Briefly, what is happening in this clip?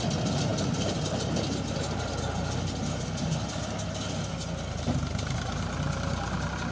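Tractor engine running steadily as it tows a round baler across a field.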